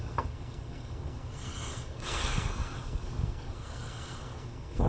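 A person's breath: a soft breath about two seconds in, then a short, loud burst of breath near the end.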